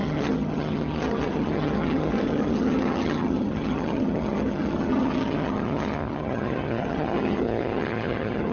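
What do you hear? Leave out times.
Airplane engine noise: a steady, loud drone without a clear pitch.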